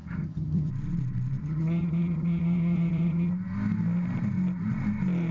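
Ford Escort RS2000 race car engine heard from inside the stripped cabin. The revs climb, hold steady for about two seconds, then dip briefly and rise and fall again.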